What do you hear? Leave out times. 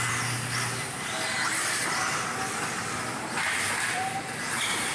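Radio-controlled cars driving the track, their electric motors whining up and down in repeated swells as they pass.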